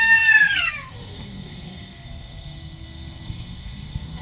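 A cat's long, loud yowl, held steady then falling in pitch, ending about a second in, followed by a fainter, lower drawn-out yowl that stops after about three and a half seconds: a cat in trouble yelling for backup during a standoff with another cat.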